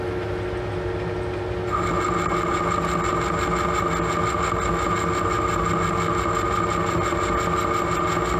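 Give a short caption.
Monarch metal lathe running with a steady hum while a carbide boring bar takes a light skim pass inside a sleeve.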